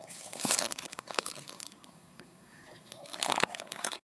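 Crackling, crinkling noise in two clusters of sharp clicks, the first about a second in and the second near the end, then an abrupt cut to silence.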